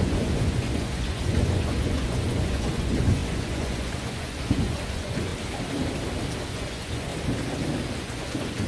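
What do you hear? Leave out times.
Thunderstorm: steady rain falling.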